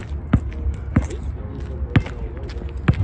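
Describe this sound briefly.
Basketball dribbled on an asphalt court.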